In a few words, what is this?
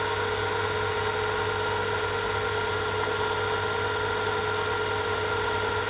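traffic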